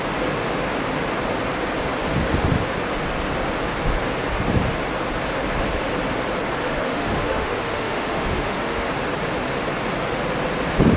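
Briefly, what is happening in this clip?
Steady hiss of recording background noise with a faint steady hum, broken by a few soft, short low knocks.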